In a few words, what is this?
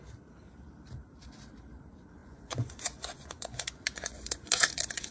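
pack wrapper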